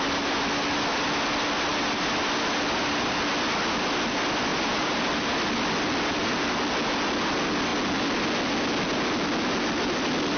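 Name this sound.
jet engine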